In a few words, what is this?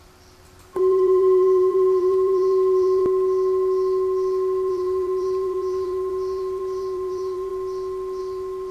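singing bowl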